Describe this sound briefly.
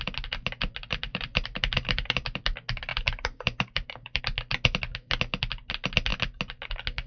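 Fast, continuous typing on a Royal Kludge S85 mechanical keyboard with Cloud switches and double-shot PBT Cherry-profile keycaps: a dense, unbroken stream of keystroke clacks.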